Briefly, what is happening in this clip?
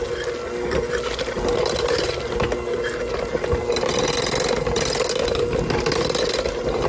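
Electric hand mixer running steadily, its beaters churning through cooked chicken in a slow-cooker crock to shred it. A steady motor whine comes with irregular clattering and knocking as the beaters hit the meat and the crock.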